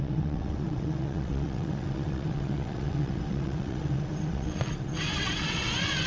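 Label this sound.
impact driver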